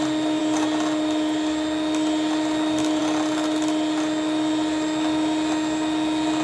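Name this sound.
hand mixer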